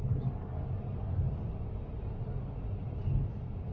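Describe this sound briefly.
CAF automated metro train running between stations, heard from on board: a steady low rumble with scattered short clicks of the wheels on the track.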